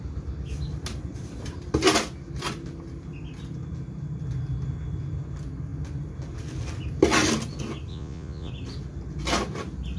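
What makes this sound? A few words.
garden tool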